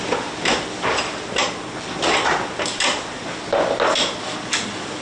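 Irregular light clicks and knocks of metal and wooden parts being handled on a work table as a guide rail is checked with a square and set to 90 degrees, with a louder cluster of clicks about three and a half seconds in.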